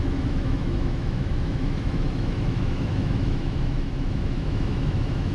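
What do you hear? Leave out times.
Cabin noise inside a Boeing 777-200ER on approach: a loud, steady roar of airflow and its Pratt & Whitney PW4090 engines.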